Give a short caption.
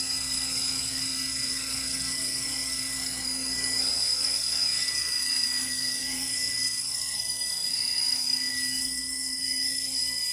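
Align T-Rex 600 radio-controlled helicopter hovering, its motor and rotor running steadily with a high whine throughout.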